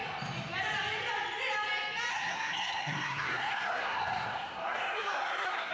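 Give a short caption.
Several young people's voices calling and shouting across a large, echoing sports hall during a ball game, with a ball bouncing on the hall floor now and then.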